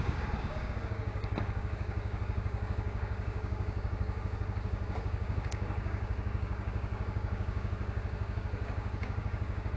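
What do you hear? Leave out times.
Motorcycle engine idling steadily with an even, fast pulse.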